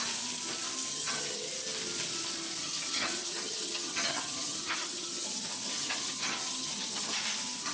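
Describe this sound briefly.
Chinese broccoli and shiitake mushrooms sizzling in hot oil in a stainless steel pan while being stir-fried with a wooden spatula.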